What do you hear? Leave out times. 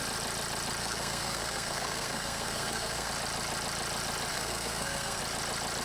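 BMW N47 four-cylinder diesel engine idling steadily, heard close up in the engine bay. The engine shakes the car at tick over with no fault codes stored, and the mechanic suspects a misfire or the flywheel.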